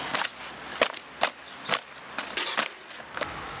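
Cardboard produce boxes being stamped flat underfoot on pavement: a series of sharp crunching stomps, roughly one every half second to a second.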